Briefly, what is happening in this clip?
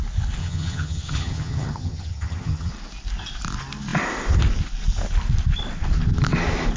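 Dromedary camels moving about close by.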